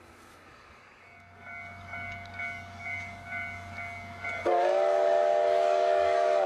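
Train horn sounding one long blast of about two seconds, a chord of several tones. Under it runs a steady low hum and a high ringing tone that pulses about twice a second.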